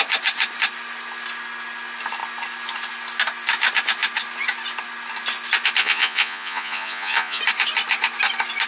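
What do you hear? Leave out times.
Chef's knife chopping fresh ginger on a wooden cutting board.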